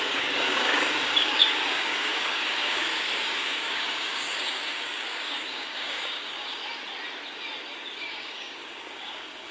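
Village outdoor ambience: a steady soft hiss that slowly grows fainter, with a few faint bird chirps about one and a half seconds in.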